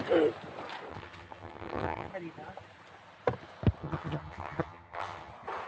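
Brief, indistinct voices, with a few sharp clicks or knocks in the second half.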